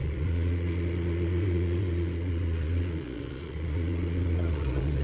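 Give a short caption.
Heavy diesel engine running hard under load, its pitch sagging and climbing again several times as it is revved and labours, with a higher whine rising and falling along with it.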